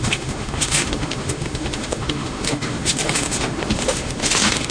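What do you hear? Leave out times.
Close-miked ASMR eating.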